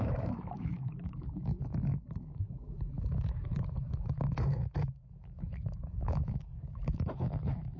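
Water heard through a phone microphone held underwater in a swimming pool: a splash as it goes in, then a muffled low rumble of moving water with scattered clicks and knocks.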